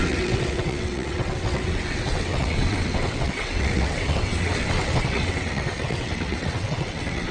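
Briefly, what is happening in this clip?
EF81 electric locomotive hauling a container freight train past at speed.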